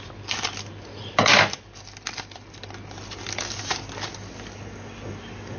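Foil trading-card pack wrapper being cut with scissors and pulled apart by hand, crinkling in sharp crackles with the loudest about a second in, then softer rustling.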